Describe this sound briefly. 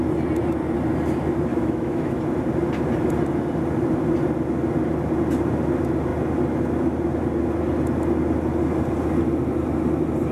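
Steady cabin drone of a Boeing 737 in flight: engine hum and rushing airflow, heard from inside the passenger cabin.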